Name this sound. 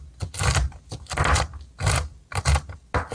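knife chopping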